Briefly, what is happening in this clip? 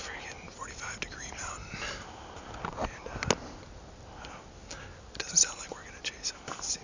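A man whispering close to the microphone, with a few scattered sharp clicks.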